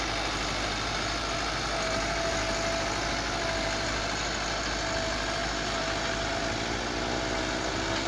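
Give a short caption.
Massey Ferguson 385 tractor's diesel engine running steadily under load while pulling a tillage implement through the soil, with a constant whining tone, slowly fading as the tractor draws away.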